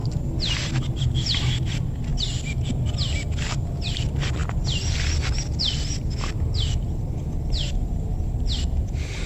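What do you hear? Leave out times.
Bird calls.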